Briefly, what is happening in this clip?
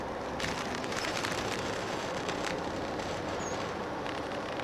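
Airport limousine bus on the move, heard from inside: steady engine drone and road noise.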